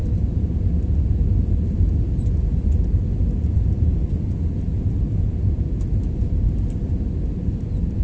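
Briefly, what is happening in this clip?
Steady low rumble of a jet airliner's engines and rushing air, heard inside the passenger cabin during the descent, with a faint steady hum in it.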